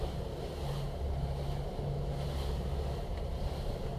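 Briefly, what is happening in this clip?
Boat engine running steadily a little above idle, with wind blowing on the microphone.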